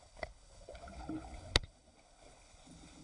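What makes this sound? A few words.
scuba bubbles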